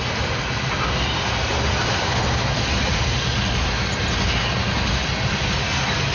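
Freight train tank cars rolling past at close range: a steady rumble of steel wheels on the rails.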